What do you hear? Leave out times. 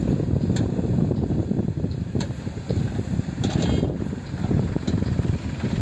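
JCB 3DX backhoe loader's diesel engine running steadily under load as the backhoe arm digs soil.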